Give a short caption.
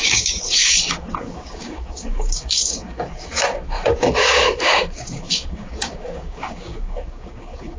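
Metal links of a Seiko diver's watch steel bracelet clinking and rattling in short bursts as the watch is handled and set down on a magnetism tester.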